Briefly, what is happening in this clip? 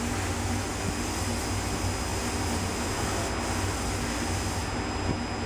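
Kia SKT-21LM CNC turning center running, its spindle and drives making a steady mechanical hum with a faint high whine.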